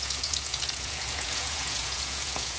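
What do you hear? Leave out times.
Spinach, onion and potato pakoras deep-frying in hot oil: a steady, dense sizzle full of fine crackles.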